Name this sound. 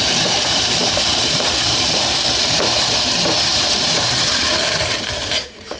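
frying food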